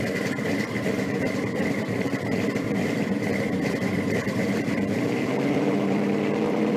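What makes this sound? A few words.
engine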